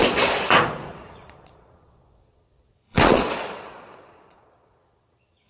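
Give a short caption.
Ruger SR1911 .45 pistol fired in a slow, deliberate string.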